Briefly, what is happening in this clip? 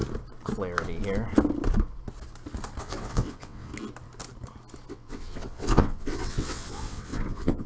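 Cardboard trading-card boxes being worked out of a tightly packed cardboard case: scattered knocks and scraping as the boxes rub and bump against the case, over a steady low hum. A muttering voice or squeak is heard in places.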